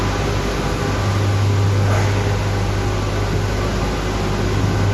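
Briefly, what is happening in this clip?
Steady industrial drone of coal-fired thermal power plant machinery: a deep hum with a few higher steady tones over a constant rush of noise.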